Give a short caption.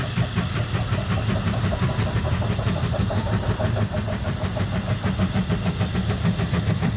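Narrow-gauge steam tank locomotive working, its exhaust beating in a rapid, even rhythm.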